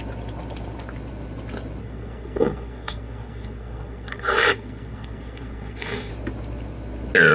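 A man burps once, loud and short, near the end with a falling pitch, after gulping from a can of beer. A couple of quieter throat and breath noises come before it.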